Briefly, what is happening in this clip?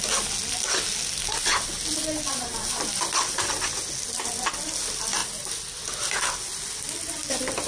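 Steel spatula stirring and scraping a thick potato mash around a frying pan, in irregular strokes and taps against the pan, over a steady sizzle of the mash frying.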